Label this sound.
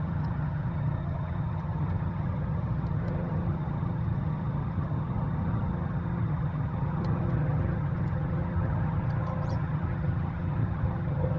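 motor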